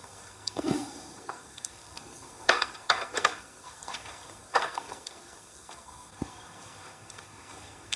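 Scattered faint clicks and light metal taps of an Allen key and bolt being worked as a small headlight-guard bracket is bolted up under a motorcycle headlight, with a cluster of clicks a few seconds in.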